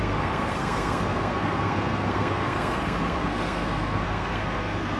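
Steady mechanical drone of machinery or ventilation, a low hum with a faint steady whine above it and a couple of soft hissing swells.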